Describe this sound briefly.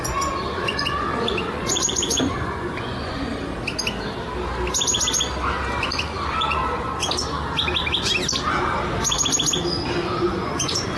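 European goldfinch singing.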